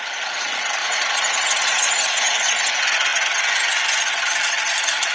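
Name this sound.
tractor engine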